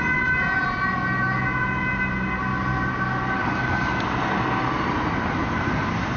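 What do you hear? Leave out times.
Dutch ambulance two-tone siren sounding on an urgent run, its alternating tones over road-traffic noise.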